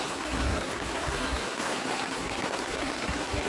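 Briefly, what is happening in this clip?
Steady rain, a dense even patter of drops.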